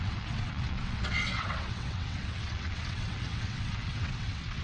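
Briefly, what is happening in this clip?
Food sizzling as it cooks, a steady even hiss.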